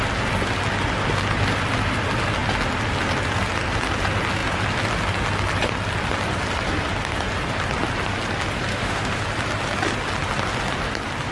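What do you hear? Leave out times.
Steady rain falling, a continuous hiss with scattered sharp taps of single drops.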